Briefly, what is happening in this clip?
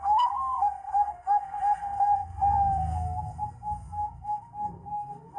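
Zebra dove (perkutut, Bangkok line) cooing: a rapid run of short notes on one pitch.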